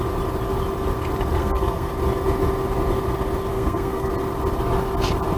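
Steady mechanical hum with a constant tone, like a room fan or air-conditioning unit running.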